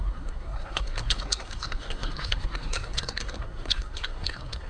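Cooked shrimp shell crackling and snapping as it is peeled off by hand: a run of sharp, crisp clicks starting about a second in, over a low steady rumble.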